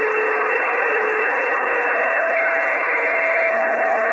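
Cobra 148 GTL CB radio receiving on channel 37 with no voice coming through: steady loud static hiss from its speaker. Faint steady whistles come and go in the hiss; a lower one stops about one and a half seconds in and a higher one starts about two seconds in. This is the band noise of a CB channel open to long-distance skip.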